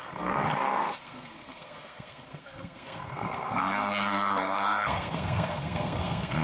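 Cape buffalo bawling: a short call about half a second in, then a longer wavering call around the fourth second. A steady low rumble follows near the end.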